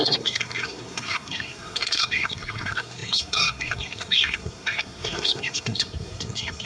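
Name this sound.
budgerigar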